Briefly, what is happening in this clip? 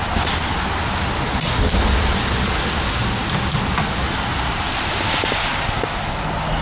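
Steady parking-garage background noise coming in through the open elevator doors, with a few short sharp clicks and knocks scattered through it.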